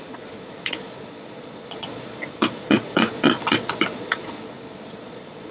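Computer mouse clicking: a few single clicks, then a quick run of about seven clicks, around four a second, in the middle.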